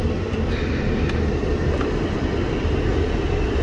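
Steady low rumble of a car driving along a city street, heard from inside the cabin.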